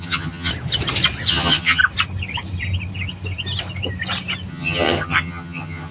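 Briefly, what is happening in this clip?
Young Barred Rock and Black Australorp chickens softly clucking and peeping.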